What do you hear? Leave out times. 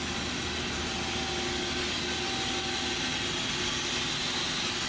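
Steady machine hum and airy hiss with a few faint constant tones, from a powered-up Mazak VTC-200/50 vertical machining center standing idle.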